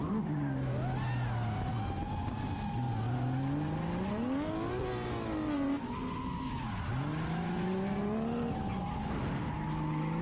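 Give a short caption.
Drift car engine revving hard, its pitch climbing and falling again and again as the car slides, over the screech of spinning, smoking rear tyres.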